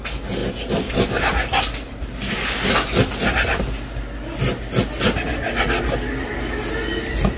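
Chef's knife cutting through red-marinated chicken on a wooden cutting board: irregular scraping strokes of the blade through meat and skin, with taps as it meets the board.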